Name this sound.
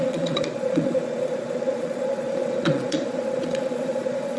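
CNC router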